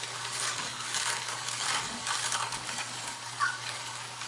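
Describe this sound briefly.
Horizontal masticating juicer running with a steady low hum as its auger crushes cucumber, celery and apple pressed down the feed chute with a plunger, giving irregular crunching and crackling.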